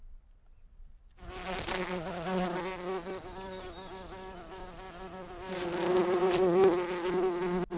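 A fly buzzing close by, its pitch wavering as it circles. It starts about one and a half seconds in and cuts off abruptly near the end.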